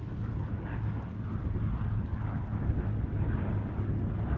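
A BAe Jetstream's twin Garrett TPE331 turboprop engines running as the aircraft rolls along the runway: a steady low rumble.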